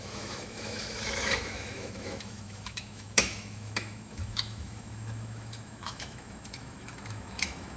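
A knife cutting and scraping along the rubber seal of a bus door window, with scattered small clicks and one sharp click about three and a half seconds in. The rubber is hard going, which the owner puts down to stiff rubber or glue in the seal.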